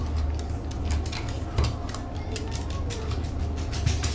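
Quick, irregular light clicks of a small dog's claws on a wooden floor as the Brussels Griffon moves off, over a low steady hum.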